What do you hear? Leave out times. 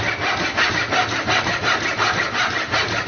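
Treadle-operated wooden frame scroll saw cutting a block of wood.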